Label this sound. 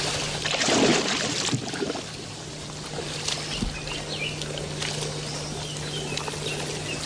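water splashing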